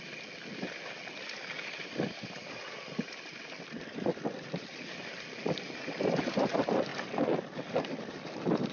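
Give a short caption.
Mountain bike riding fast down a dry, rocky dirt trail: tyres rolling and crunching over dirt and gravel.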